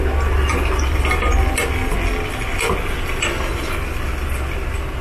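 Wooden chopsticks clicking against a stainless steel pot as fried garlic cloves are picked out of the oil: a few sharp, separate taps over a low steady hum.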